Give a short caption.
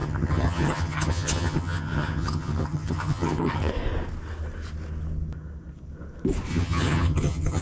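Footsteps over rocky ground with dry scrub brushing and rustling against clothing and gear.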